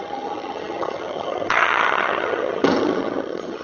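Bocce balls knocking hard: one loud sharp crack with a long echo through the hall, then a second, shorter knock about a second later.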